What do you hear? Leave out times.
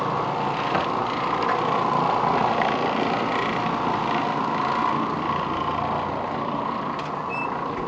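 Oreck Orbiter 550MC orbital floor machine running steadily while scrubbing carpet with a bonnet pad, a constant hum throughout.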